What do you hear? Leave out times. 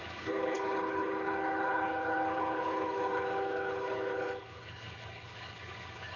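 BNSF diesel freight locomotive's air horn sounding for the crossing as it comes in.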